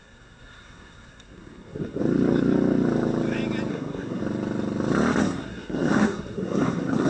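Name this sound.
ATV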